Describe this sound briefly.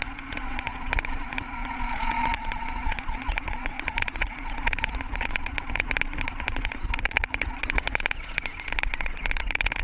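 Onboard sound of a radio-controlled buggy running across sand: a steady motor and drivetrain whine that shifts slightly in pitch with speed, over a constant crackle of clicks and rattles from the chassis.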